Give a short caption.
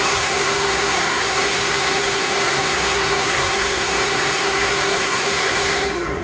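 Mazak CNC lathe tailstock retracting under program control.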